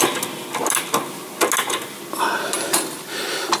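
A few scattered, sharp clicks from a ratchet wrench on a piano tuning pin, turning the pin to coil new string wire onto it.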